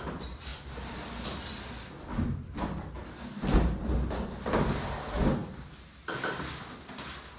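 Cardboard fan box being unpacked by hand: cardboard flaps and inserts scraping and rubbing, with packaging rustling and a few dull knocks, the loudest about three and a half seconds in.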